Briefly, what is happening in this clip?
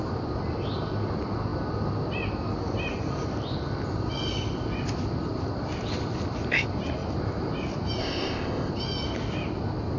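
Woodland ambience: many short bird chirps repeating throughout, with a few longer falling calls, over a steady low background hiss.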